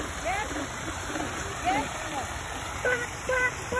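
Frogs calling from a pond: many short, overlapping croaks and chirps that rise or fall in pitch, with three louder, clipped calls near the end.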